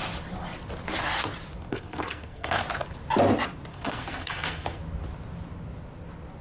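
Sheets of paper being handled and shuffled on a desk in a string of short rustles, with one louder knock about three seconds in; the handling stops about four and a half seconds in.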